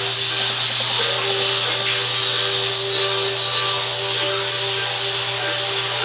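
Liposuction equipment running: the suction hisses steadily over a low motor hum, the hiss swelling and easing roughly once a second as the cannula is worked through the fat.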